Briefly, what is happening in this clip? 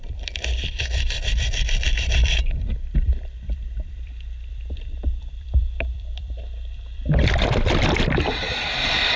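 Underwater sound of a diver scraping marine growth off a boat's propeller and running gear with a hand scraper, rough scratching and clicking.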